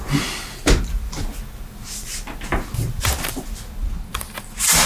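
A few soft knocks and rustles of someone moving about and handling things in a small room, with a stronger knock about a second in and a short scrape near the end.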